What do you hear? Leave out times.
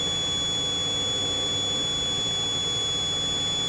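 Steady high-pitched electrical whine with fainter tones stacked above it, from a Cessna 172's engine-driven alternator carried into the intercom audio, its pitch following engine speed.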